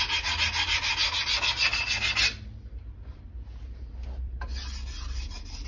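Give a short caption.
A hand file rasping along the steel edge of a 165 mm Santoku in quick strokes, deliberately dulling the edge before sharpening. The filing comes in two runs.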